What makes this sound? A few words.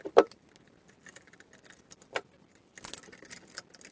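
scooter tiller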